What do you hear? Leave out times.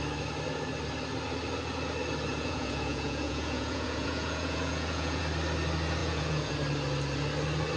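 Caterpillar D6R XL bulldozer's diesel engine running steadily.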